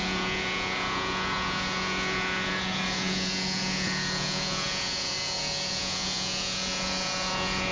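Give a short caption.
Weinig Profimat moulder running steadily, its spinning cutterheads planing and profiling boards into crown moulding as the feed rollers carry them through. It is a continuous, even machine hum with a loud hiss of wood being cut.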